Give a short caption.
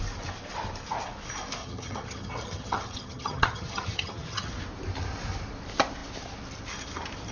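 An Old English Sheepdog eating dry kibble from a bowl on the floor: irregular crunching and clicking bites.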